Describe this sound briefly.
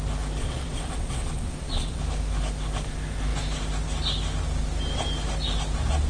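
Pencil scratching on paper in many short shading strokes.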